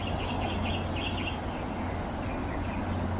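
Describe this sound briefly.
Birds calling: scattered high chirps throughout.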